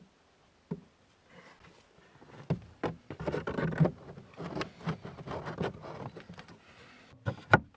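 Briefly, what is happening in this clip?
Wooden hive frames and boards being lifted, set down and scraped inside a wooden beehive: irregular wood-on-wood knocks and rubbing.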